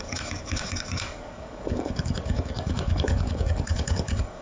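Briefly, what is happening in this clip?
Mechanical keyboard switches in a switch tester being pressed rapidly: Zeal PC linear switches, the Tealios V2 and the silent Sakurios, Roselios and Healios with silencing bumpers on the top and bottom of the stem. The quiet, muted key clacks come in four runs of quick presses with short pauses between them.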